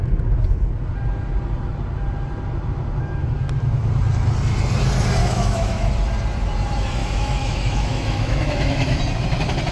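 Road noise inside a moving car's cabin: a steady low rumble of tyres and engine, with a hiss that grows from about halfway through.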